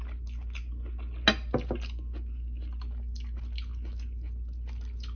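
Close-miked chewing and mouth noises, with small crackles and clicks as a cooked shrimp's shell is peeled by hand. A sharper click comes about a second in.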